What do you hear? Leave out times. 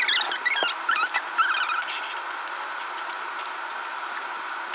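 A pen squeaking and scratching across paper in quick drawing strokes.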